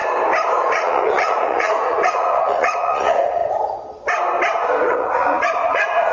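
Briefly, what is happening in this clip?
Many shelter dogs barking and howling at once in the kennel runs, a continuous overlapping din with a couple of brief lulls.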